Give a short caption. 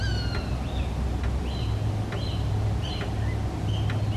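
Cooper's hawks calling.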